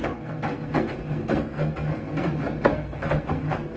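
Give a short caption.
Front-loading washing machine in its wash phase: a steady motor hum as the drum turns.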